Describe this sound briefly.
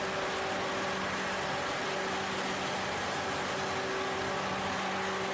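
Caramel popcorn coating kettle running: a steady mechanical hum with a constant low tone.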